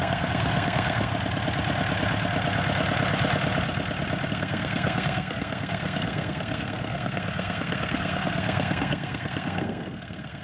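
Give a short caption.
Engine of a small crawler-mounted well-drilling rig running steadily while it drills.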